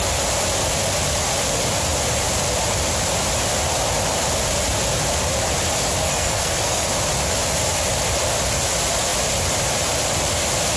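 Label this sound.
waterfall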